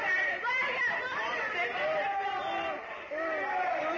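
Several people's voices overlapping: chatter and drawn-out calls, rising and falling in pitch, with no clear words.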